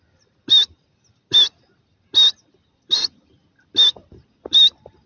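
Francolin giving a sharp, high call six times, about one every 0.8 seconds, each short note wavering in pitch.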